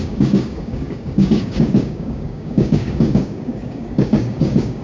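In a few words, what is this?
freight train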